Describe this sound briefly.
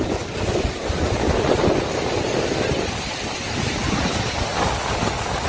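Wind buffeting the microphone in uneven low rumbles, over the steady wash of sea surf.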